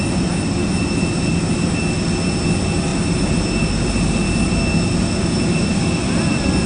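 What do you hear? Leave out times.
Steady jet-aircraft whine over a low rumble on an airport apron: several constant high tones that do not change in pitch.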